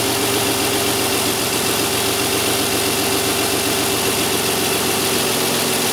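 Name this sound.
car engine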